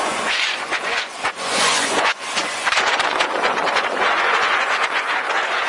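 Yamaha Aerox 155 scooter riding at speed: steady engine and road noise mixed with wind rushing over the microphone.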